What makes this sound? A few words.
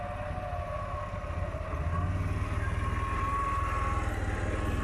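ATV engine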